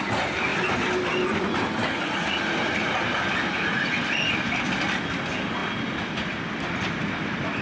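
Loaded timber wagons of a freight train rolling past, wheels clicking steadily over the rail joints with short spells of wheel squeal. The sound eases off about halfway through as the last wagon passes and the train draws away.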